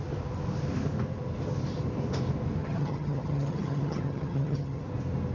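Steady low rumble and hum inside a Las Vegas Monorail car as it draws up and stands at a station platform, with a faint steady tone and a few light clicks over it.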